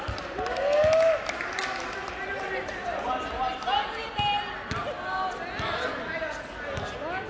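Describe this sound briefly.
Volleyball rally in a large indoor hall: scattered thumps of the ball being struck and bouncing, over players' chatter and calls.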